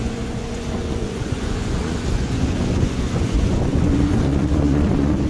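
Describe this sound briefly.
Outboard motor driving a small homebuilt bass boat at speed.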